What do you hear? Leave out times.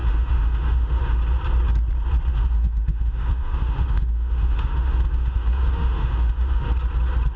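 Steady loud rush of riding a bicycle through city traffic, picked up by a bike-mounted GoPro Hero 3 Black: low wind and road noise with car engines running alongside.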